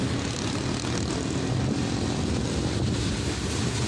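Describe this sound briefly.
Freight cars of a Union Pacific manifest train rolling past, a steady loud rumble with the wheels clicking over the rail joints.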